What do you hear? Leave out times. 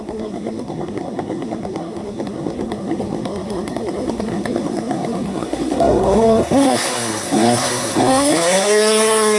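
McCulloch Mac Cat 839 two-stroke chainsaw idling.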